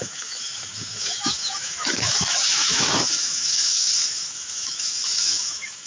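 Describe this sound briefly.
Outdoor ambience in a ripe hill-rice field.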